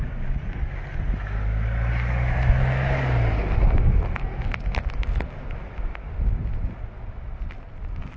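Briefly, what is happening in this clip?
Strong wind buffeting the microphone over heavy rain on a flooded road.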